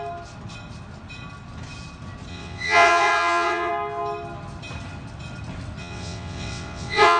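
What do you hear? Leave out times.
Diesel switcher locomotive's air horn sounding the grade-crossing signal.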